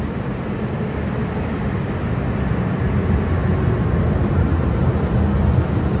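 MTR M-train electric multiple unit entering the underground platform behind the platform screen doors: a steady rumble of wheels and motors that slowly grows louder as it comes in.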